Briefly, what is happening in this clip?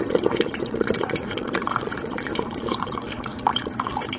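Ninja Specialty Coffee Maker brewing over ice: coffee streams and drips from the brew basket into a tall cup of ice.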